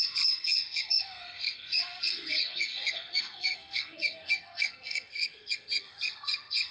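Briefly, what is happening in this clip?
Grey francolin chicks peeping.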